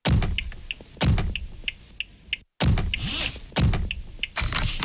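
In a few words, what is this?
van door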